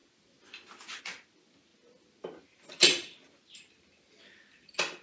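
Steel bar clamps being set across glued-up wooden boards: a series of sharp metallic clanks and knocks, the loudest about three seconds in.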